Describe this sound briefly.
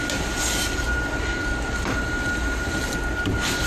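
Silicone spatula stirring and scraping eggs in a nonstick pan, with a few sharp taps against the pan, over a steady low hiss and a faint steady whine.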